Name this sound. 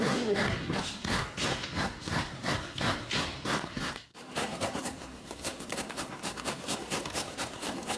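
grater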